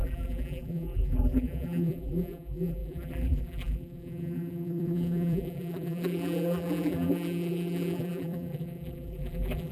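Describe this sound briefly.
Honda Civic demo-cross car's small four-cylinder engine heard from inside its stripped cabin, running with a steady low drone and revving up and back down several times as the car moves off.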